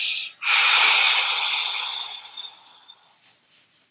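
A man breathing out hard and slowly under the effort of a seated leg-lift hold: a hissing exhale that ends about half a second in, then a longer one that fades away over the next two and a half seconds.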